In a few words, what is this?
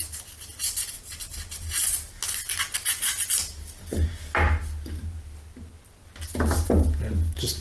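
sandpaper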